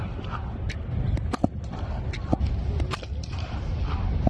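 Sharp knocks of cricket bats striking the ball in the practice nets, several in quick succession over a steady low rumble.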